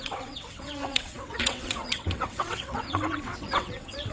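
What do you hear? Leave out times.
A flock of native chickens clucking softly while they feed, with many quick taps of beaks pecking grain off a concrete floor.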